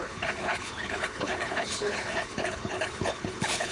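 Black marker drawing on a sheet of paper on a table close to the microphone, with a few soft taps, under faint voices.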